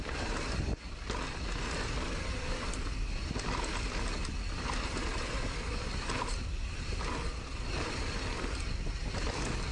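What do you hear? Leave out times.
Downhill mountain bike riding a rough trail: wind buffeting the microphone over the rush of the tyres on dirt, with steady clattering and knocks from the bike over bumps.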